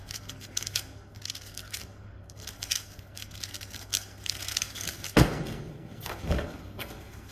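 A plastic 3x3 speed cube turned fast by hand, a quick run of clicking turns. About five seconds in, a loud thump as the cube is set down on the mat and the hands hit the stackmat timer to stop it, followed by a softer thud a second later.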